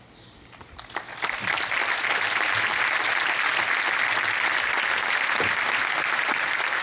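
Large crowd applauding: clapping begins about a second in, swells over the next second and then holds steady as dense, many-handed clapping.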